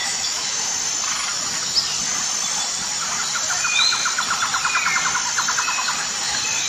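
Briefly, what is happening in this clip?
Outdoor bird ambience.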